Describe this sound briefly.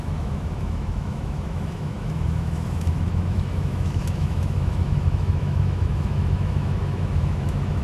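Car cabin noise while driving: a steady low rumble of engine and tyres, with a few faint ticks.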